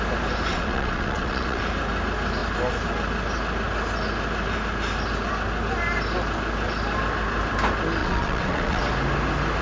Rue du Commerce 75015 - Café recording - 'A La Tour Eiffel'
Recording the street ambience at 'A La Tour Eiffel' Café - Zoom H1
Paris, France